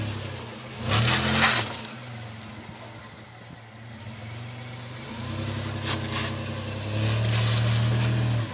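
Toyota 4Runner's engine revving in surges as it crawls over rocks at low speed, loudest with a rough scraping crunch about a second in and a held rev near the end that cuts back suddenly.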